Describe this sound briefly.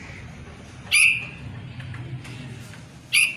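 A caged bulbul giving short, sharp calls, about five in all.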